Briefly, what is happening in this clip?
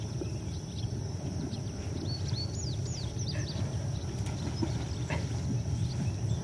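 Outdoor pond ambience: birds chirping and whistling in short calls, over a steady high insect drone and a low steady rumble.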